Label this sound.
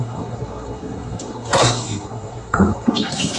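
water tap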